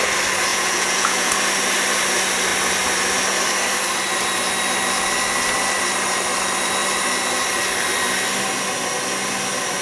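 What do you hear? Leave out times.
Electric stand mixer running steadily, its wire whisk beating egg whites into meringue in a glass bowl.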